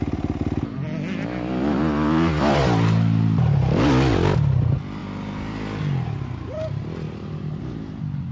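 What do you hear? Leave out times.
Dirt bike engine idling close by.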